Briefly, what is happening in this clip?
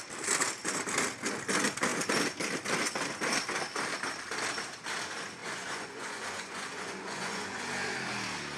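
Street traffic.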